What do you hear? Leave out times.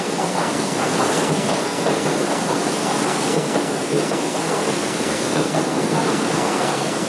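Water gushing from a broken overhead pipe and pouring onto a subway train and platform, a loud, steady rush, mixed with the noise of the subway train in the station.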